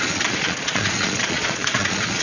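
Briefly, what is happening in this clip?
Automatic vertical pouch packing machine running, with a steady clattering, mechanical noise.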